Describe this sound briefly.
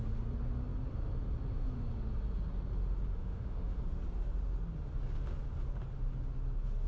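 Diesel bus engine and drivetrain heard from inside the moving bus.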